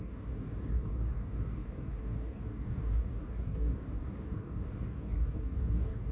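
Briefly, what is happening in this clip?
Airliner cabin noise while taxiing: a steady low rumble of the jet engines at idle and the plane rolling along the taxiway, with a faint steady whine above it.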